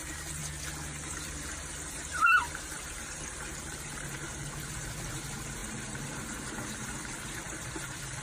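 Garden hose running a thin steady stream of water into a plastic jug, trickling and splashing. About two and a half seconds in, one brief high-pitched squeak slides down in pitch; it is the loudest moment.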